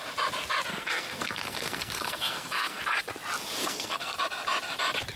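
A bird dog panting hard and fast, several quick breaths a second, stopping about five seconds in.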